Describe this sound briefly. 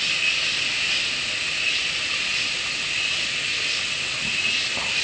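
Steady high-pitched chorus of forest insects, with a fast pulsing running through it.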